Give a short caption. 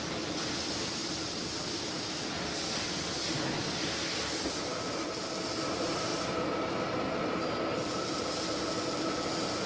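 Milling machine running, an end mill cutting the flats of a hexagon on a steel fitting held on a rotary table, with a steady whine from the machine and a high cutting hiss that comes and goes.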